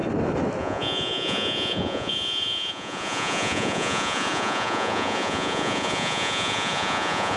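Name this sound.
police siren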